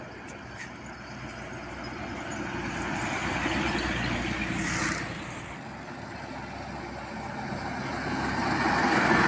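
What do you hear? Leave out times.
Road traffic passing close by: trucks, a van and a bus go past one after another, each rising and fading.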